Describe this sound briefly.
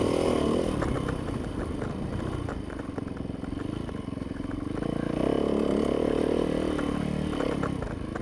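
Yamaha YZ dirt bike engine running hard under way on a trail.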